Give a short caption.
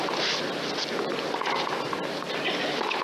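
Tennis rally on a hard court: rackets strike the ball back and forth.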